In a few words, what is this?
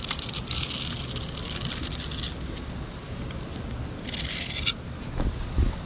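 putty knife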